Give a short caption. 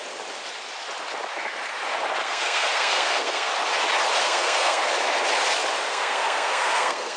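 Strong wind buffeting the microphone, with waves breaking on a rocky shore.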